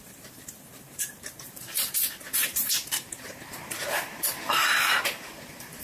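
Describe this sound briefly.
Close-miked eating of shrimp by hand: wet lip smacks and chewing clicks in irregular runs.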